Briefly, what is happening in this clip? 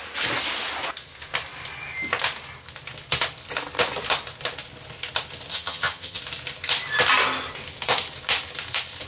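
Wood fire crackling in a woodstove: a rapid, irregular run of sharp clicks and pops.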